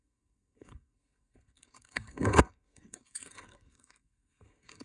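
Page of a spiral-bound picture book being turned and handled close to the microphone: a few short paper rustles and brushing sounds, the loudest about two and a half seconds in.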